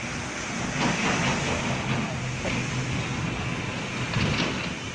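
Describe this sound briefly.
Truck-loading belt conveyor running, its electric drive motor giving a steady hum over a noisy rush.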